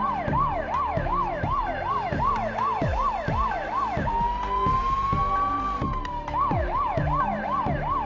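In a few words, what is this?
siren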